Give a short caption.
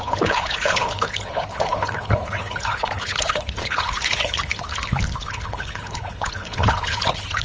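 Water dripping and trickling off a wet baby monkey into a shallow inflatable pool, with irregular small splashes as hands rinse it.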